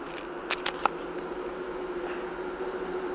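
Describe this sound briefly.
EN57 electric multiple unit passing close by.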